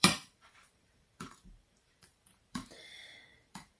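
A metal spoon clinking against a ceramic bowl while stirring a thick, creamy fruit mixture: four separate faint clicks, the first the loudest, with a brief faint ringing scrape about three seconds in.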